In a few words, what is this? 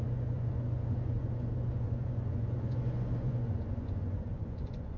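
motorhome engine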